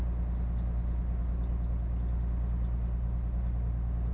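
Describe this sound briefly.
A spits barge's diesel engine running steadily under way, a constant low drone.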